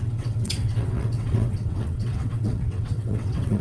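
Mechanical pendulum clock movement of a Howard Miller 613-303 wall/mantle clock ticking, heard as scattered sharp clicks over a steady low background hum.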